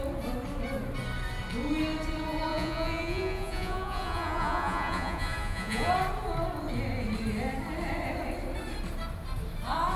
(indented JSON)
{
  "title": "228 Park - Performances of old songs",
  "date": "2012-10-27 17:00:00",
  "latitude": "25.04",
  "longitude": "121.51",
  "altitude": "11",
  "timezone": "Asia/Taipei"
}